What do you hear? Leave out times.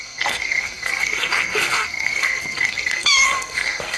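Night-time nature ambience.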